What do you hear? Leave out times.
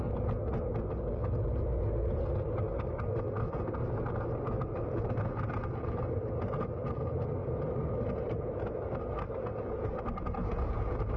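Wooden roller coaster train rolling along the track, heard from on board: a steady low rumble with frequent short clicks and rattles.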